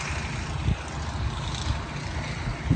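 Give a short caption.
Wind buffeting a phone's microphone: an even rushing hiss broken by irregular low thumps from gusts.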